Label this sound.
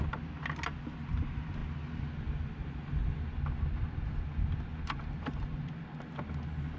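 wiring connectors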